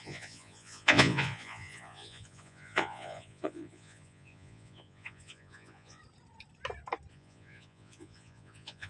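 Two short louder sounds come at the very start and about a second in. Scattered light clicks and taps follow through the rest.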